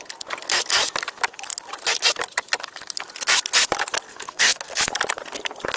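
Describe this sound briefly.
Cordless drill with a brad point bit boring connector holes in pine through a clamped drilling jig, with scraping and knocking as boards and toggle clamps are handled. The noise is choppy and full of short clicks.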